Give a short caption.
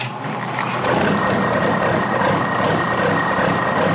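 Engine sound.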